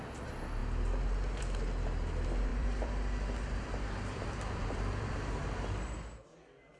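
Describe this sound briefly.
Street traffic noise.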